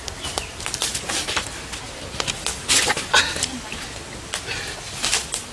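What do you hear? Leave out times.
A small wood campfire being tended.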